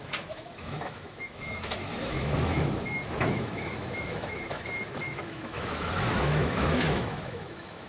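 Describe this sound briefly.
Forklift engine running, its warning beeper pulsing in short even beeps part of the time, with several loud metallic clanks and knocks.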